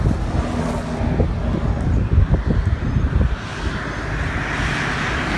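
Gusty wind buffeting a phone microphone over road traffic noise, with a vehicle approaching, its tyre noise rising over the last two seconds.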